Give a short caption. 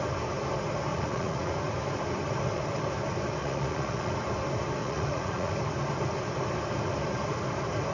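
Steady rushing of water pouring over a small stone-dam spillway into a river pool.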